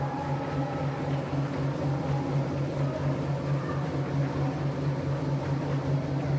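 Baseball crowd cheering in the stands, over a fast, even low beat of fans banging inflatable thundersticks together.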